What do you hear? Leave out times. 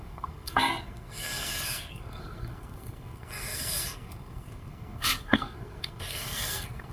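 A person breathing audibly while eating chilli-hot papaya salad.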